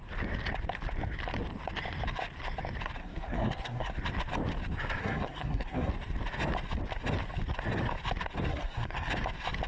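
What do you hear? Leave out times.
Running footsteps on grass, a steady rhythm of thuds picked up by a body-worn GoPro, over a low rumble of wind and jostling on the microphone.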